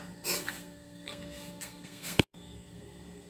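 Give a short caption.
Metal spoon stirring thick powdered-sugar icing in a small ceramic bowl.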